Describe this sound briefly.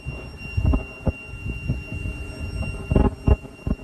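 Non-woven fabric slitting machine running: a steady high electrical whine with scattered light clicks and knocks.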